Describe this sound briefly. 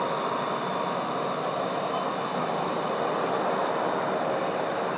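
Airbus A321 taxiing with its jet engines running, a steady rushing noise with a faint high whine over it.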